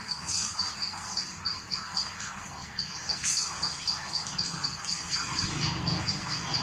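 An insect chirping in an even, high-pitched pulse, about four chirps a second, with two brief higher chirps about half a second in and midway.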